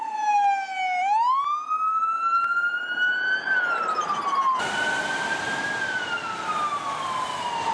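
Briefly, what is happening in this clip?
Emergency-vehicle sirens wailing on passing rescue trucks.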